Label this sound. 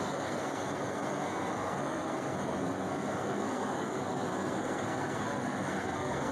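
traffic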